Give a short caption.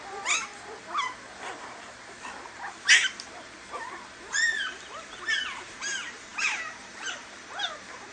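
Newborn puppies squeaking and whimpering while they nurse.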